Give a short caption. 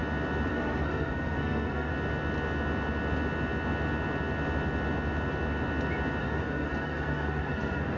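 Airbus A321-200 cabin during the climb, with its CFM56-5B turbofan engines running at climb power. A steady, loud drone with several steady high tones on top, unchanging throughout.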